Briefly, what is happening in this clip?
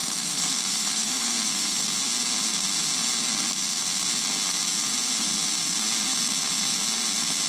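Wire-feed (MIG) welding arc laying a bead on steel: a steady, continuous crackling hiss.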